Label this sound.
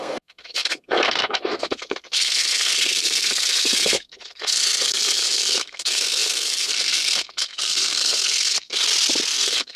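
sandpaper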